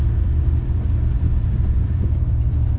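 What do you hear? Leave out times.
The vehicle's engine idling with a steady low rumble, heard from inside the cab as it creeps into and settles in a parking space.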